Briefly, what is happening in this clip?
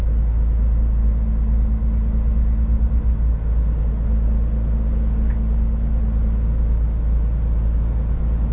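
Scania S450 truck on the move, its straight-six diesel engine running at a steady cruise. Heard from inside the cab as an even low drone with road and tyre noise, and a few faint ticks.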